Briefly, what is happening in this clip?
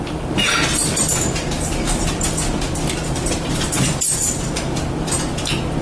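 People eating at a table.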